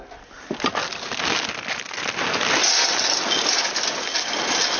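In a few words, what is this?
wood pellets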